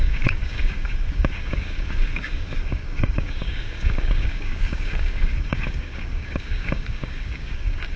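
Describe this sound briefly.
Mountain bike ride noise on a rough dirt trail: wind rumbling on the microphone and tyres running over dirt, with frequent clicks and rattles of the bike over bumps.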